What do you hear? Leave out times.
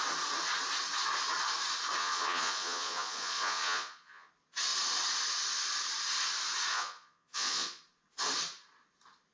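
Compressed-air blow gun blowing dust off sanded wood, hissing in bursts: three short blasts.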